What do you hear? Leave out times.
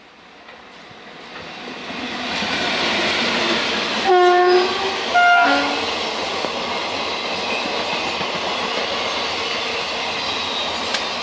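Indian Railways electric passenger train approaching and passing.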